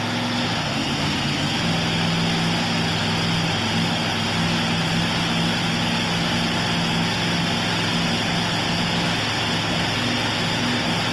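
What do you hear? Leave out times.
Top fuel dragster's nitro-burning supercharged V8 being started.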